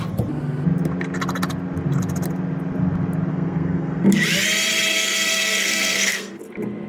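A small electric motor whines up to speed about four seconds in, runs steadily and loudly for about two seconds, then winds down and stops. Before it there are light clicks and taps as the phone is handled on the bench.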